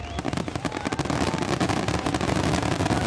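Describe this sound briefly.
Fireworks grand-finale barrage: many shells bursting in quick succession, a dense, unbroken stream of rapid overlapping bangs.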